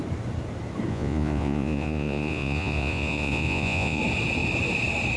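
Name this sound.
train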